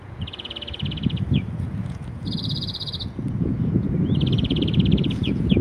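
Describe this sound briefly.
European greenfinch singing.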